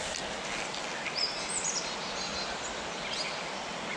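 Birds chirping with short high notes over a steady hiss of outdoor background noise by a creek. Two sharp clicks come just after the start.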